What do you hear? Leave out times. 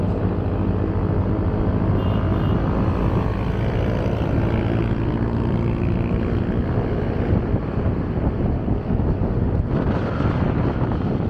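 Riding on a motorcycle through city traffic.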